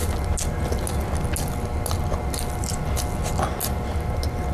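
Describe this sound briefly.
Close-miked chewing of hand-eaten rice and curry, with many small mouth clicks and smacks.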